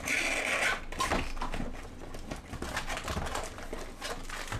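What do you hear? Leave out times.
Plastic shrink wrap crinkling and tearing as sealed Select basketball card boxes are unwrapped and opened by hand. Irregular taps and clicks of cardboard and card packs being handled and set down on the table.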